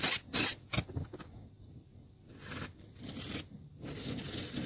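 A hand file rasping twice across the edge of a small etched metal part, followed by a few light clicks and faint rubbing as the part is handled between the fingers.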